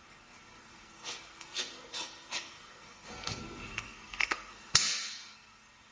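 End cap being twisted and fitted onto a stainless steel manual salt and pepper grinder: a string of light clicks and ticks, then a sharper click with a brief rustle about five seconds in.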